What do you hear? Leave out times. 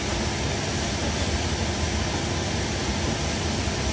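Kitchen range hood exhaust fans running with a steady rushing noise.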